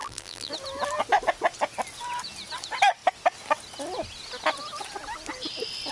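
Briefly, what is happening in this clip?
A flock of chickens clucking and calling continually as they feed.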